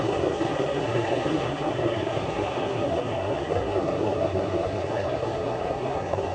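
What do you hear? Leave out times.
Remote-control construction models running, giving a steady mechanical drone of motors and drives.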